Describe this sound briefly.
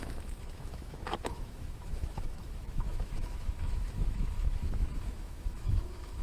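Mountain bike ride on dirt and gravel trail: a steady low rumble of tyre and wind noise, with knocks and rattles from the bike going over bumps.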